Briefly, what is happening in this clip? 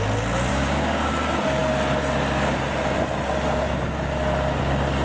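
GEHL 5635 SX skid steer loader's diesel engine running steadily as the machine drives and turns on gravel, with shifting whine over the engine note.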